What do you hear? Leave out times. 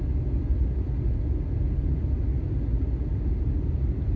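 Airbus A320 cabin noise in flight: a steady low rumble of engines and airflow heard from a window seat over the wing.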